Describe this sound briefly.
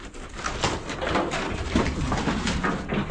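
Footsteps and handling noise on gravel and debris.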